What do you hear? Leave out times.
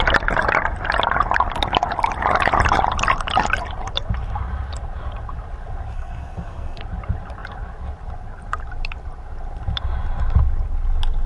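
Spring water heard underwater.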